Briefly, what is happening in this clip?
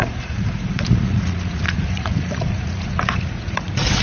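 A few light clicks of a spoon against a ceramic bowl as a chili-lime dipping sauce is stirred.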